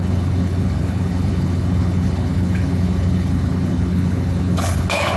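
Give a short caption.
Steady low motor hum.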